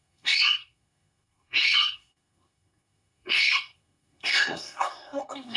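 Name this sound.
parrot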